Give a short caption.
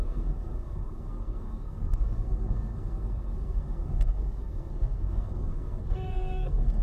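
Steady low road and engine rumble heard inside a moving car on a highway.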